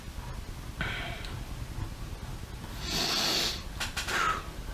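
A man's loud breath through the nose about three seconds in, lasting under a second, followed by a softer breath.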